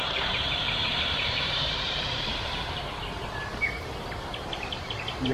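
Low, steady drone of a passing Volgo-Don river cargo ship's diesel engines, with small birds chirping over it and a few louder thumps near the end.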